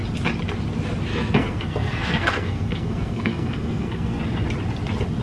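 Close-miked chewing of cheeseburgers: irregular small mouth clicks and smacks.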